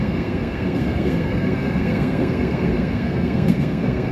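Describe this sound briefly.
Berlin U-Bahn train running through a tunnel, heard from an open-top car: a steady loud rumble with a high whine of several steady tones.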